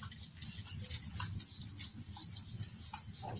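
A steady, high-pitched insect chorus, with faint, irregular soft ticks of a cat lapping water from a plastic tub.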